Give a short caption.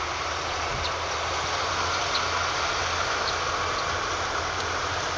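A DF5D diesel-electric locomotive running in the distance as it approaches, a steady low engine drone under an even hiss.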